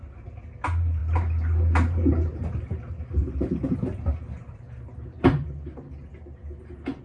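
Panasonic top-loading washing machine mid-cycle: its motor hums steadily for about a second and a half, then water sloshes and drips in the tub. Several sharp clicks come through, the loudest about five seconds in.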